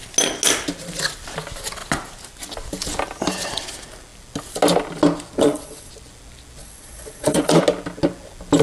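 Scattered knocks and clicks of a hollow plastic washer fluid reservoir being handled, with a metal deep socket working in its pump opening to loosen the pump's plastic nut. The knocks are louder in clusters about four and a half seconds in and again near the end.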